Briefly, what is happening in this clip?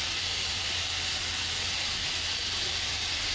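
Steam locomotive standing with a steady hiss over a low rumble.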